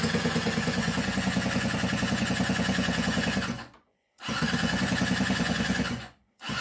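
Two-stroke scooter engine cranked on its electric starter in three bursts, the first about four seconds long and the next two shorter, with a fast even pulsing; it does not catch, even with starter spray in the intake.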